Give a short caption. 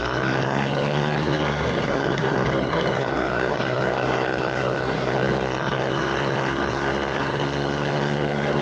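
Paramotor engine and propeller running in flight.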